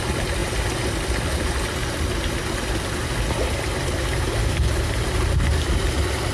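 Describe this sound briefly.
Koi pond water trickling and splashing steadily over rocks, with a faint steady hum underneath.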